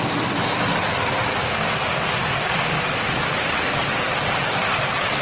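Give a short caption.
Model train running past on its track: the steady rolling noise of its wheels on the rails and the drone of the locomotive's motor. The locomotive has no sound unit, so this is purely the train's mechanical running noise.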